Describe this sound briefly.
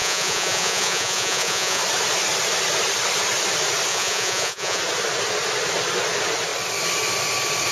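Mountain stream rushing over rocks, a loud steady rush of water.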